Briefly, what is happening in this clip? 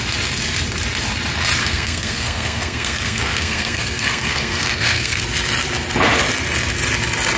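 Stick-welding arc of a 1/8-inch E6010 electrode running a root pass on 2-inch schedule 80 steel pipe, crackling and sizzling steadily without a break.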